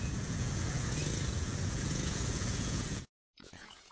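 Motorcycle engines idling and creeping in a queue of traffic, a steady low rumble with road noise. It cuts off abruptly about three seconds in, leaving a brief, much quieter stretch.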